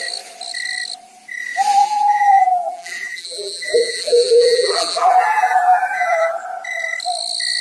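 Night-forest ambience: an owl hooting several times over a steady cricket chirp, about two chirps a second, with a higher insect trill that starts and stops.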